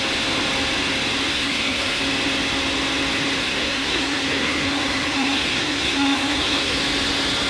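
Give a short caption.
A 600-watt Cuisinart countertop blender switches on and runs steadily with an even motor whine. It is whipping homemade mayonnaise that has already set, thickening it further as olive oil is added.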